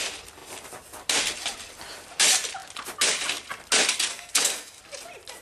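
A Wolfgang Puck coffee maker being smashed: a string of about seven hard blows from a garden tool and stomping feet, each a sharp crash of metal and plastic breaking, at irregular spacing.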